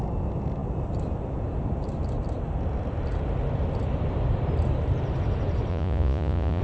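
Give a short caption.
Airbus A330-200 airliner rolling out on the runway just after main-gear touchdown, its jet engines and landing run making a steady low rumble.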